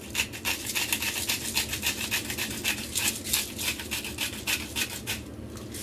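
Hand-twisted spice grinder being turned over a bowl, making a fast run of gritty grinding clicks for about five seconds, then a few single clicks near the end.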